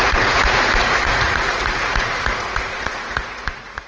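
Audience applause fading away, with one nearby pair of hands clapping steadily about three times a second above it.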